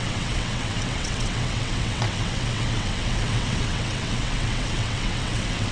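Steady background hiss with a constant low hum, room or recording noise, with a faint tick a little past one and a half seconds in.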